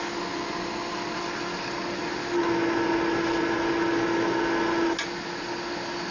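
Sunlar electric centrifugal forge blower running: a steady hum with a rush of air. It gets louder about two and a half seconds in, and a sharp click a little over four and a half seconds in brings it back down.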